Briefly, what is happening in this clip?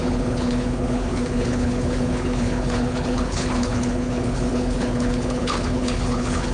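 Steady drone of a fishing ship's engine and machinery, a constant hum at a fixed pitch, with scattered knocks and clatters on deck.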